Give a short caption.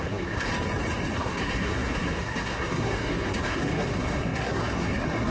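Railroad speeder running along narrow-gauge track, a steady rolling din with the steel wheels clicking over the rail joints.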